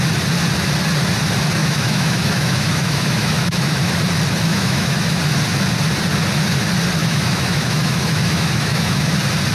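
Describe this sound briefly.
Brooks Falls, a low river waterfall, pouring steadily into the rapids below: an even, unbroken rush of water.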